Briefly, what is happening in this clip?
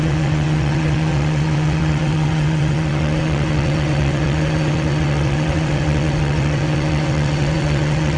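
Generator sets running loudly and steadily in the genset room.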